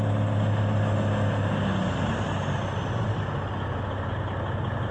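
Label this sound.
diesel truck engine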